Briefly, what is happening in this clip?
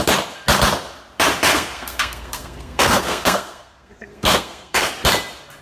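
A string of gunshots, about a dozen, fired at an irregular pace, often two in quick succession, each with a short echo.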